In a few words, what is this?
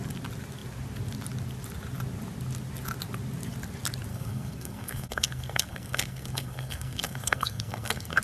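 dog chewing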